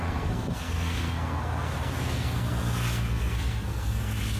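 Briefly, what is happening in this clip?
Race support cars passing close by one after another, the engine and tyre noise of each rising and fading.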